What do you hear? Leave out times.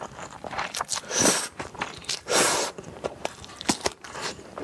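Close-miked eating of spicy stir-fried glass noodles.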